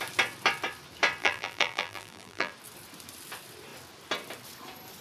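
Metal spatula edge tapping on a hot flat-top griddle as raw burger patties are scored with it, a quick run of sharp clicks about five a second, over a faint sizzle. After about two and a half seconds the tapping thins to a couple of single clicks.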